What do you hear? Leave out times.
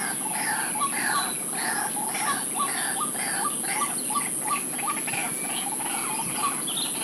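Rapidly repeated bird calls, white-breasted waterhen (ruak-ruak) calls played back from an mp3 as a trapping lure.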